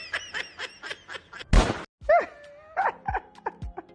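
A person laughing in a fast run of short 'ha' pulses, cut off about two seconds in by one sudden loud burst of noise; a few short vocal sounds follow.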